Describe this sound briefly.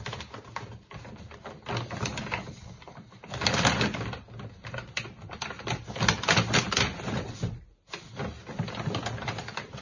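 A basset hound rooting with its head inside a plastic bag, the bag crinkling and rustling in rapid irregular clicks, with short pauses now and then as the dog stops moving.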